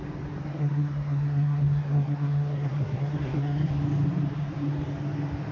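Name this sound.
street traffic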